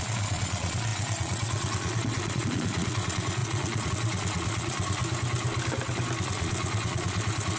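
Single-cylinder engine of an MD90 motorcycle idling with a freshly tuned carburettor: a steady run of quick, even exhaust beats heard close to the silencer.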